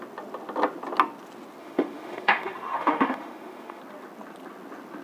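A handful of sharp metallic clicks and clinks, about five within the first three seconds or so, like metal parts being handled, over faint background noise.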